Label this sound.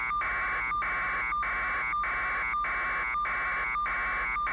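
buzz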